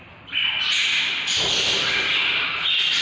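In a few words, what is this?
budgerigar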